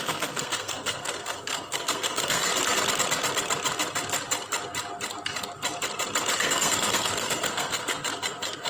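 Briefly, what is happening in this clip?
Domestic sewing machine stitching piping onto a fabric hem.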